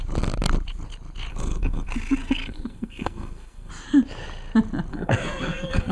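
Tabby cat purring right against the microphone, with its face and fur rubbing over it. About four and a half seconds in comes a held, higher-pitched note lasting about a second.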